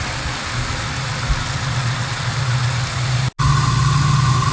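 Garden hose spray nozzle showering water into a plastic 5-gallon bucket, a steady hiss over a low hum. It cuts off abruptly about three and a half seconds in, and a steady mechanical hum with a higher whine carries on.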